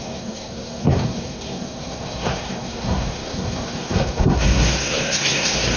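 A few light knocks, then a kitchen tap runs with a steady rush of water from a little past halfway in and is shut off near the end.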